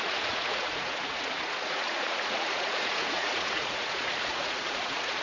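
Shallow stream running over rocks and stones: a steady rush of water.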